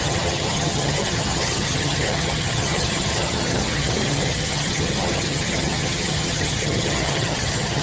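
Moobibear hair dryer running steadily on wet hair: an even rush of air over a low, constant motor hum.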